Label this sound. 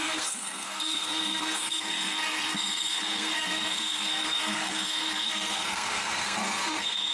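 CNC router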